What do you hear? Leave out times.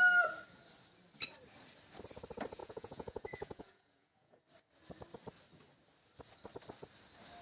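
Blue-crowned hanging parrots (serindit) calling to each other with thin, high-pitched chirps and squeaks at irregular intervals.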